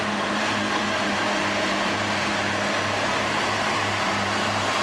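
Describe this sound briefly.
British Rail Class 142 Pacer diesel railbus.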